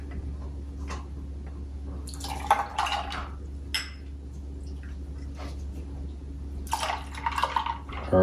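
Grapefruit juice poured from a small glass into a metal jigger, splashing in two short spells a few seconds apart, with a single metal clink between them. A steady low hum runs underneath.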